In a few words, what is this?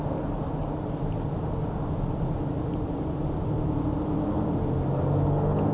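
engine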